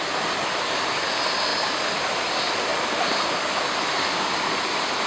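Shallow mountain stream rushing over rocks in small rapids: a steady, even rush of water.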